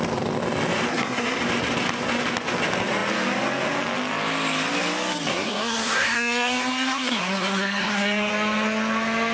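Drag-racing Honda Civic hatchback accelerating hard down the strip. The engine note holds steady for a few seconds, then climbs in pitch, drops sharply at a gear shift about seven seconds in, and climbs again.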